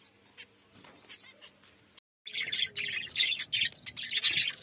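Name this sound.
finch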